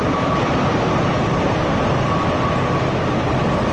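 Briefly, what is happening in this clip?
Intermodal freight train's cars rolling past at steady speed: a continuous rumble and clatter of steel wheels on the rails.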